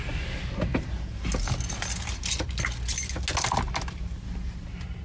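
Keys jangling in a run of metallic clinks for a couple of seconds, over the low rumble of a car.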